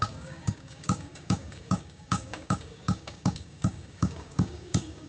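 A heavy stone pestle (nora) pounding soaked turmeric root on a stone grinding slab (shil): a steady knock about two and a half times a second, crushing the roots before they are ground to paste.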